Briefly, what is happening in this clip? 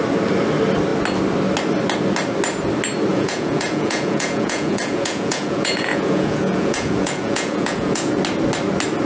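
Blacksmith's hand hammer forging a red-hot steel blade on an anvil.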